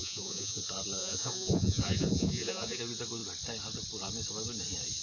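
Steady high-pitched chorus of insects, with a man speaking over it.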